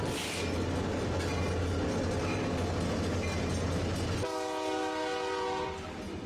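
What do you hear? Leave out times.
EMD GP38N diesel locomotive's horn sounding repeatedly over a grade crossing.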